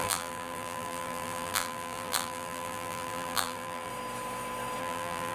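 A 60,000-volt spark electrode is switched on about a third of half a second in, and a steady high hiss sets in. Four sharp snaps follow, sparks jumping between the electrodes inside a glass flask. All of it sits over a steady hum with a thin constant whine.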